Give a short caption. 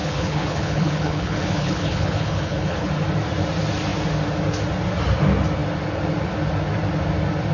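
Steady hum.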